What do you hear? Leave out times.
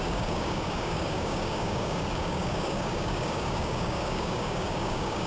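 Waterfall crashing into a plunge pool: a loud, steady rush of water.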